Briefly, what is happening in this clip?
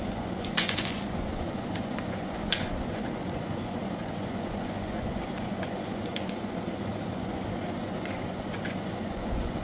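Scattered sharp clicks and light metallic clinks of small parts and tools being handled as a hair clipper is taken apart, over faint steady background noise.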